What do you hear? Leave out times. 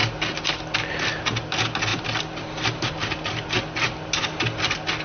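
Crushed activated carbon pellets rattling and clicking against each other and the 3D-printed plastic filter chamber as they are spread and settled by hand: a dense, irregular patter of small clicks, over a faint steady low hum.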